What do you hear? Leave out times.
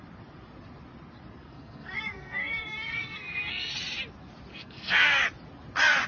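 Hooded crow cawing.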